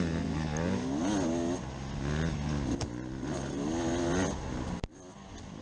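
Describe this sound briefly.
Beta RR enduro motorcycle engine revving up and down without pause as the rider works the throttle over rough trail.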